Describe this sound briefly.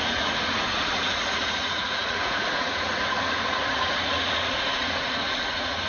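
Class 66 diesel freight locomotive with its EMD two-stroke V12 engine working under power, and the rumble of freight wagons on the rails, with a steady high whine over it. A few brief sharp clicks stand out.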